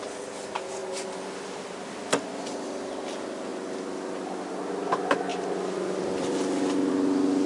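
Helicopter flying over, a steady drone of rotor and engine that grows louder toward the end. A few short sharp clicks sound along the way.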